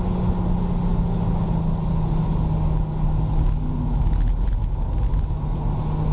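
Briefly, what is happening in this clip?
Fiat Stilo Abarth's 2.4-litre five-cylinder engine under way at track speed, heard from inside the car over a heavy low road rumble. The engine note rises and falls in long, slow sweeps.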